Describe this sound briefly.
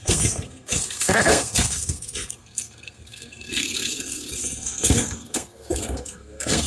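Automated side-loader arm of a McNeillus ZR recycling truck handling a curbside bin: recyclables clatter and rattle into the hopper amid several sharp knocks of the plastic bin.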